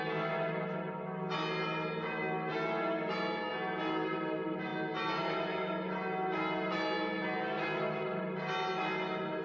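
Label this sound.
church bell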